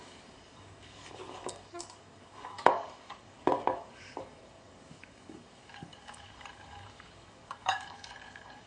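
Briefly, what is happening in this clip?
Gel-nail bottles and tools handled on a tabletop: a scattered series of sharp clicks and light clinks of small hard objects.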